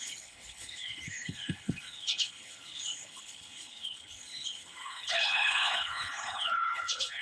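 A rooster crowing faintly, one drawn-out call about five and a half seconds in, with small birds chirping softly and a few soft low knocks about one and a half seconds in.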